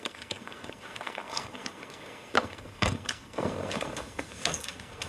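Chihuahua puppies eating dry kibble from a plate: irregular crunching and clicking of the kibble against the plate, with a few louder clicks about halfway through.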